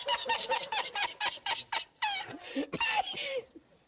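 A man laughing uncontrollably in rapid high-pitched bursts, a couple of them sliding down in pitch, dying away about three and a half seconds in.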